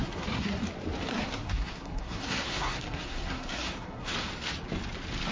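Clear plastic bag around a large RC truck body shell crinkling and rustling as the wrapped shell is handled and lifted out of a cardboard box, in uneven crackly bursts.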